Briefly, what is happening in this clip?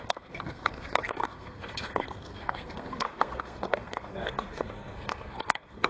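Paddleball rally.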